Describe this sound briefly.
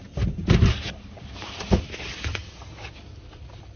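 Rabbits moving about in a hay-strewn hutch close to the microphone: scattered small clicks and scuffs.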